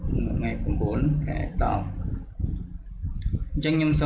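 A man talking quietly, with a few computer mouse clicks as a dropdown choice is made, then louder speech starting just before the end.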